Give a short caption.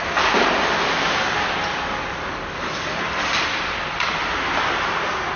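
Ice hockey play: a steady hiss of skates scraping the ice, with several sharp clacks of sticks and puck spread through it.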